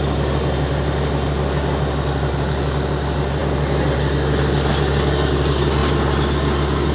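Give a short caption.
Air compressor engine running steadily while it blows out a borewell, with water and slurry rushing from the well.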